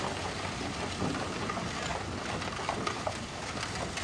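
Horse-drawn carriage rolling away over a dirt road: a steady gritty noise with scattered small clicks from the wheels and hooves.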